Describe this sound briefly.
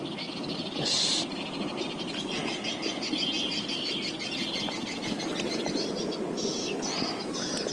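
Birds chirping and insects calling in a fast, even pulsing.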